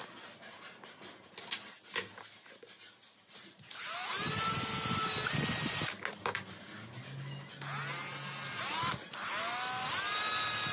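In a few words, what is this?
drill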